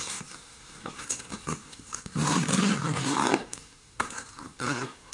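A rucksack pocket's zip being pulled open, with rasps and clicks of nylon fabric being handled, and a dog growling.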